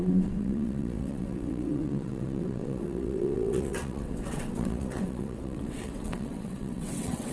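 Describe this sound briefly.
Interior ride noise of a ZiU-682G trolleybus.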